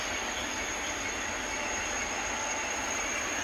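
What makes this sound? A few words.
train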